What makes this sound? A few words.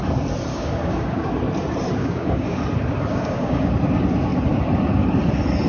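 car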